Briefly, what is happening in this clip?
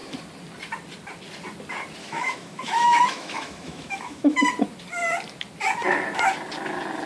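Bulldog puppy at play, growling and giving short high yips and whines while tugging at a blanket.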